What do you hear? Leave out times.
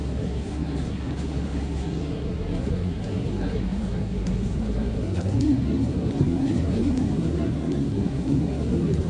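Interior sound of an Alexander Dennis Enviro400 diesel bus under way: a steady low engine and drivetrain rumble, with a pitched drone that rises and falls as the bus speeds up and eases off.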